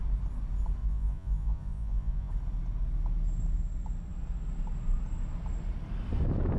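Volkswagen Golf 1.4 TSI moving slowly, heard from inside the cabin: a steady low rumble with a faint tick repeating a little more than once a second. About six seconds in, a much louder rush of wind and road noise takes over.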